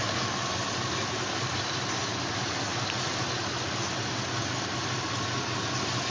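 Dodge Ram 1500's 5.9-litre V8 idling steadily.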